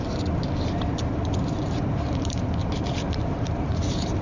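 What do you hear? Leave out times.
Fork beating eggs in a small stainless steel bowl.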